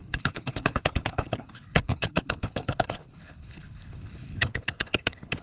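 Hammer tapping a greased bushing into a rack-and-pinion mount, in three quick bursts of sharp strikes, several a second.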